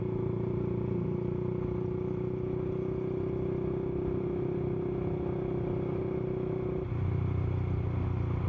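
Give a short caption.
Motorcycle engine running steadily under riding, its note briefly breaking and changing a few times. A low rumble swells and fades underneath.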